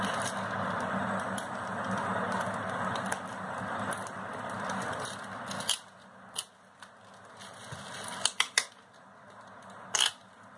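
Plastic packing-slip sleeve and packing tape crinkling as they are peeled off a cardboard parcel: a continuous rustle for about the first half, then a few sharp crackles.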